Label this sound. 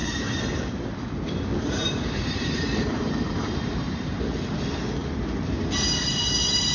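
train wheels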